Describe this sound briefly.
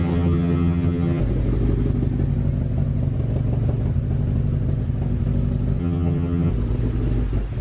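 Turbocharged Mitsubishi Lancer's four-cylinder engine running at a rough, unsteady idle just after a jump-started cold start in below-freezing weather; it sounds really weird, as if it is about to stall. The owner puts the rough idle down to the car sitting unused for two weeks in the cold.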